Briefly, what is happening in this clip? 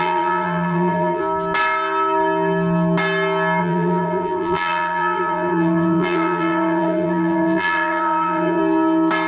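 A large church bell swinging and ringing, heard up close in the belfry.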